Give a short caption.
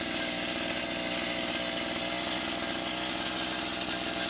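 Small 52 cc two-stroke outboard engine running continuously.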